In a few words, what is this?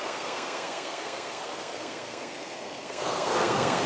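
ocean waves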